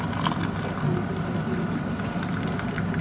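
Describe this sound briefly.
Water poured in a steady stream into a ceramic mug.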